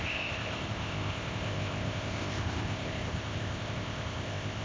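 Steady low hum of a running kitchen fan. A faint, short, high ring near the start comes from the metal serving spoon touching the pan.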